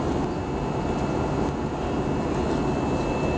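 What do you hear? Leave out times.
Steady in-flight cabin noise beside the wing of an Airbus A320-214: the even rush of airflow and the hum of its CFM56 jet engines, with a few faint steady whining tones over it.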